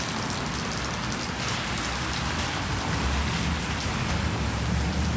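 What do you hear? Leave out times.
Steady rain falling on a city street.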